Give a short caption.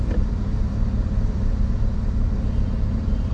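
Steady hum of a car idling with its air conditioning running, heard from inside the cabin.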